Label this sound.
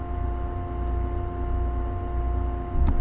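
hum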